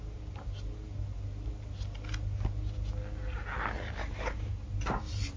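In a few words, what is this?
magazine pages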